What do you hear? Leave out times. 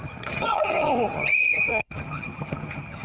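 Players shouting to each other during a five-a-side football game, with sharp thuds of the ball being kicked several times.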